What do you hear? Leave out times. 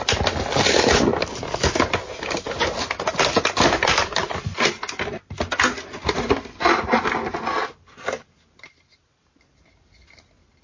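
Toy blister packaging being torn open by hand: cardboard backing tearing away from the plastic shell, with crinkling and crackling of the plastic. A few handling knocks come first.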